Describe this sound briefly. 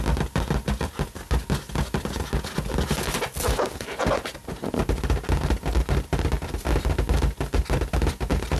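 Inflated balloon rubbed and handled right against the microphone: a dense run of squeaks, scrapes, rubbing and small knocks.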